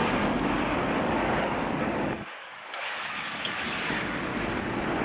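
Steady wind noise buffeting the microphone over street noise, cutting out briefly a little past halfway through.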